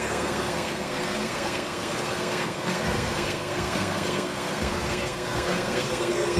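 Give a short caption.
Brother GTX direct-to-garment printer printing.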